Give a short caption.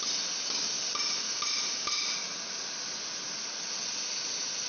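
Three-torch oxy-fuel flame cutting head on a CNC gantry cutter hissing steadily as it burns into thick steel.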